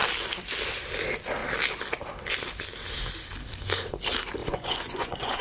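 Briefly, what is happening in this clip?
Close-miked biting and chewing of crispy deep-fried, crumb-coated Korean hot dogs, with dense, irregular crunching and crackling throughout.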